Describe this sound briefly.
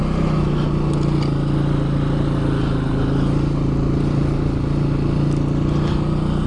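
Can-Am Outlander 700 ATV's single-cylinder engine running steadily under the rider as the quad moves along a trail.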